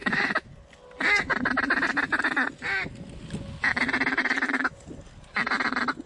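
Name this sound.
duck calling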